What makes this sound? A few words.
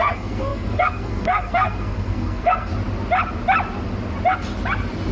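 dog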